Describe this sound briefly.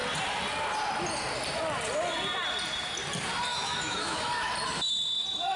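A basketball being dribbled on a hardwood gym floor during a game, mixed with players and spectators calling out indistinctly, echoing in a large gym hall.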